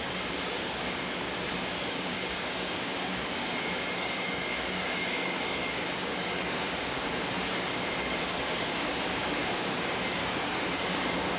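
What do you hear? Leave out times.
Handheld electric drill running continuously with a steady, even whir as its spinning attachment dabs paint onto a wall.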